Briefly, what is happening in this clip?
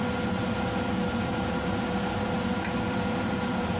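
Steady machine hum with a faint steady tone, like a small motor or fan running, with a few faint light ticks.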